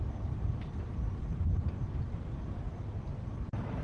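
Steady, low rumble of outdoor street noise, like road traffic going by.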